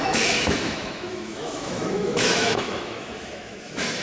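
Two arrows shot about two seconds apart, each a short whoosh ending in a thud as it strikes the target.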